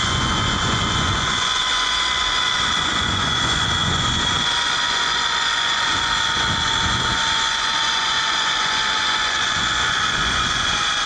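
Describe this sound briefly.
Zip line trolley wheels running along the steel cable with a steady high whine that slowly falls in pitch, under wind rushing and buffeting over the camera microphone at speed.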